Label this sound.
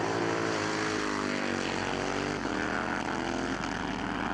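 motorcycle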